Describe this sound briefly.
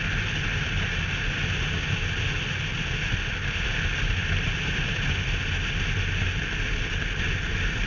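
BMW R 1200 GS motorcycle cruising at a steady road speed: a steady rush of wind over a helmet-mounted camera, with the flat-twin engine running underneath and no change in revs.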